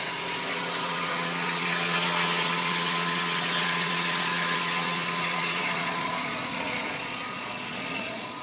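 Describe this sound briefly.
Maya-600A CNC bridge polisher's spindle running, its tool grinding a wet stone slab: a loud, steady machine whine with several held tones over grinding noise.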